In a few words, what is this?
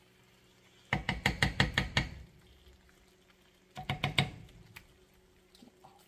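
wooden spoon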